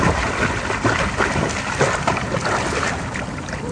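A swimmer splashing in a pool: water churning and sloshing, with a few sharper splashes through it.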